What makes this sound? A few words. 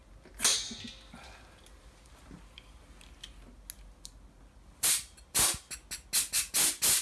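air blow gun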